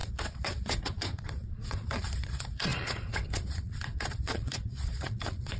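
Tarot cards shuffled by hand: a run of irregular light clicks and taps, several a second, over a faint low room hum.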